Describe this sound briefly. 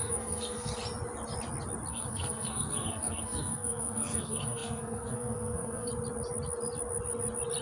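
Insects trilling in a steady, high-pitched drone, with scattered short chirps over it and a low steady hum underneath.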